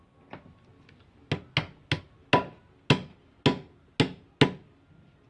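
Pliers used as a hammer, tapping a blue plastic bushing down into the socket of a car tie rod end held in a steel vise: about eight sharp taps with a short ring, roughly three a second, after one lighter tap. This is the bushing being refitted to take up play in a loose tie rod end.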